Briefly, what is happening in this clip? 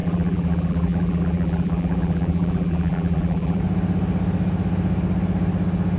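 Single-engine floatplane's piston engine and propeller droning steadily, heard from inside the cabin, with a constant low hum that does not change pitch.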